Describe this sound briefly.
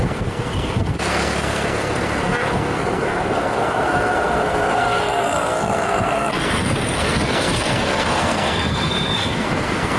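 City road traffic.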